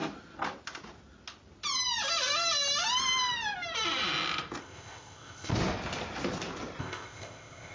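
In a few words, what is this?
door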